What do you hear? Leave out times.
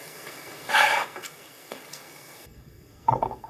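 Chef's knife chopping and mincing ginger on a wooden cutting board.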